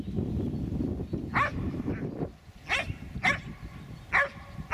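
Karelian bear dog barking at wild boar during boar training: five short, sharp barks, two of them close together, over a low rumbling noise in the first half.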